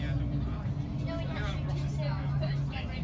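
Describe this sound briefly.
School bus engine running as the bus drives along, its pitch stepping up slightly a couple of times, with background chatter of passengers' voices.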